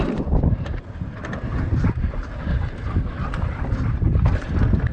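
Mountain bike running fast down a dirt trail: a steady low rumble of tyres on dirt and wind buffeting the helmet camera's microphone, with scattered clicks and rattles from the bike over bumps. A brief falling cry sounds right at the start.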